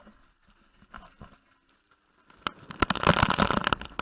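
Water splashing and spraying onto the camera, heard as close crackling hits: scattered at first, then a loud, dense spatter for about a second and a half that stops suddenly near the end.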